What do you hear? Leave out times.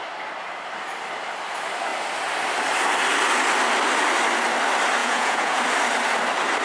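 Electric commuter train passing through a station at speed without stopping.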